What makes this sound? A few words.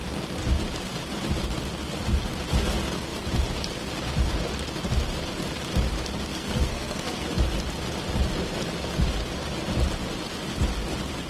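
windshield wipers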